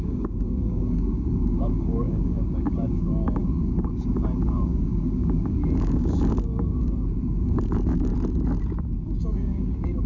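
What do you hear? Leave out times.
Steady low road and engine rumble of a car being driven, heard from inside the cabin.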